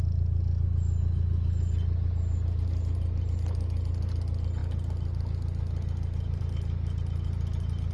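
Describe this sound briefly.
Narrowboat's inboard engine running steadily at low revs, a deep even throb.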